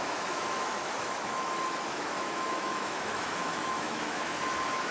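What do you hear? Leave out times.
A regular beep repeating over a steady rush of noise.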